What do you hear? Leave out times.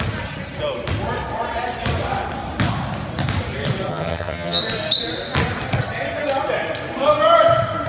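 A basketball bouncing on a hardwood gym floor during play, with voices calling out in a large echoing gym.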